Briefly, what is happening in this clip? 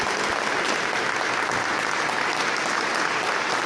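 Audience applauding in a church, a dense steady clapping.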